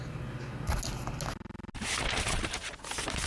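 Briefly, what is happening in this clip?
Paper pages of a spiral notebook rustling as they are flipped, with a few sharp clicks and knocks as the notebook is handled and shut.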